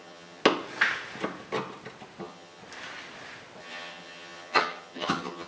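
Screwdriver working at the terminals of a car's fuse box, making scattered small metallic clicks and clinks, in a cluster in the first couple of seconds and another around five seconds in.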